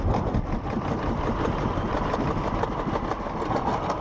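Summer toboggan sleds running down a stainless-steel trough: a loud, steady rumble and rattle of the wheels on the metal.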